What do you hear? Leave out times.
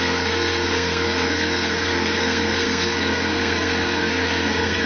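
Hot-air rework gun blowing steadily, a constant hiss with a fixed fan hum, its nozzle held against the phone's back cover to soften the adhesive before the back is pried off.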